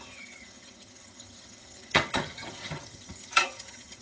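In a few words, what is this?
frying pan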